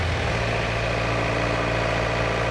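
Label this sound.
tractor engine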